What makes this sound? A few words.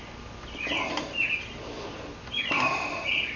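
bird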